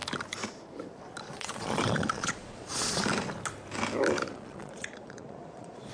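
Camel chewing on a paintbrush: crunching, clicking chewing sounds that come in a few bunches of bites.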